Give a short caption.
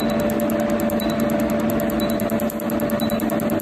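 Medical laser machine running during a toenail treatment.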